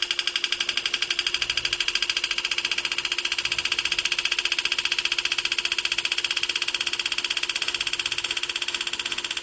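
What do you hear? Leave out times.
Pneumatic Enset engraving handpiece hammering a graver through a cut in a metal plate.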